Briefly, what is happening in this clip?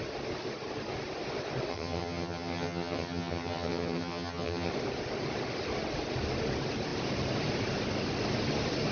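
Storm-driven surf breaking against a sea wall, mixed with strong wind gusting across the microphone.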